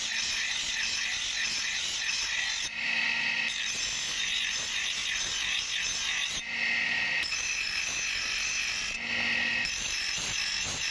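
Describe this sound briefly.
Bench grinder's abrasive wheel grinding a steel axe blade.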